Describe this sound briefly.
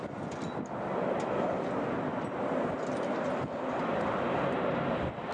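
Airbus A350-1000 airliner's Rolls-Royce Trent XWB engines on final approach to land: a loud, steady jet noise.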